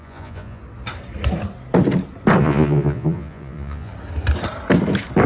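Kick scooters knocking and clattering on the pavement and a wooden pallet ramp: two pairs of sharp knocks, each about half a second apart, with a few lighter knocks around them.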